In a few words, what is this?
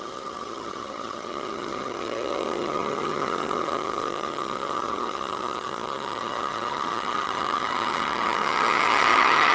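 vehicle engine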